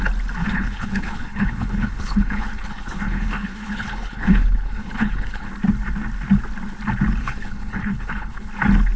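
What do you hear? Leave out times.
Water rushing and splashing against the hull of a small wooden Sabot sailing dinghy moving through choppy water, with wind buffeting the microphone in a steady low rumble.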